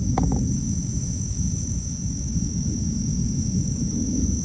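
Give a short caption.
Steady high-pitched chorus of crickets and other insects, over a low rumble.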